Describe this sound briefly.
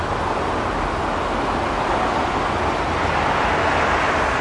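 JR Central KiHa 85 series diesel multiple unit approaching slowly, its engines and wheels on the rails running as a steady noise that grows gradually louder as it nears.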